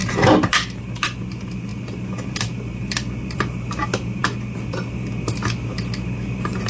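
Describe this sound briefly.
Scattered small clicks and scrapes of a screwdriver working at a screw and of hands handling the oscilloscope's sheet-metal chassis and circuit board.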